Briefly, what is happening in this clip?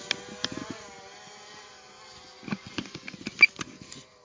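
DJI Mavic Mini drone's propellers whining as a steady multi-tone hum.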